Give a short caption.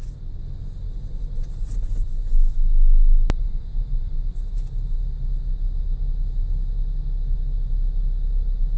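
Steady low rumble of a car's engine and tyres heard from inside the cabin while driving over an ice-glazed road.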